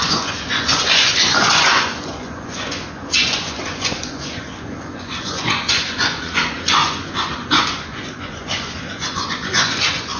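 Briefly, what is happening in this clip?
French bulldog puppy gnawing and nosing a whole watermelon.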